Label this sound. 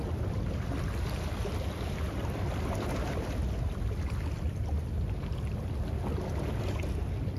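waves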